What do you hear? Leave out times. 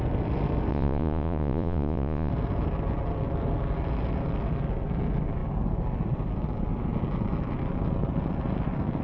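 Atlas-Agena rocket's engines firing at liftoff and through the climb.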